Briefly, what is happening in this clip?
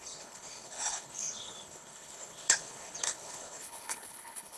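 Hand kneading rice flour into mashed raw banana in a steel bowl.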